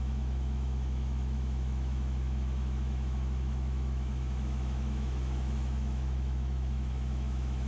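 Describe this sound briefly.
Kubota LX2610 compact tractor's three-cylinder diesel engine running loud and close at a steady speed.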